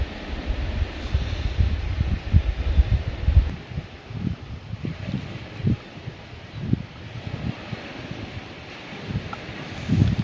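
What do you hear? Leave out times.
Wind buffeting the microphone outdoors.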